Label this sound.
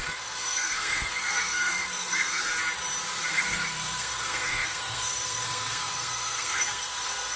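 angle grinder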